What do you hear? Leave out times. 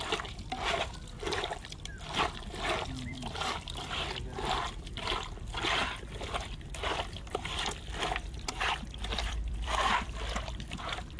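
Hands squeezing and mixing raw chicken pieces with wet curry spice paste in a clay pot.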